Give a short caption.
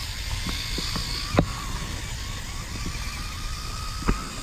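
Electric drivetrain of an Axial Capra RC rock crawler whining as it crawls, the whine wavering up and down in pitch with the throttle. Low rumble runs underneath, with scattered sharp clicks and knocks.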